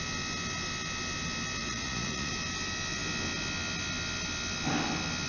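Ultrasonic transducer system running in a water-filled plastic tank: a steady hum with several thin, steady high tones over it. A brief rustle comes about four and a half seconds in.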